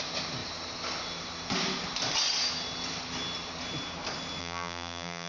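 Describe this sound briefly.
Tire-shop machinery running with a steady hum.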